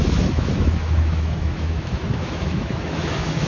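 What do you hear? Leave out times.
Wind buffeting the microphone and water washing at sea, over a steady low drone of a boat motor running.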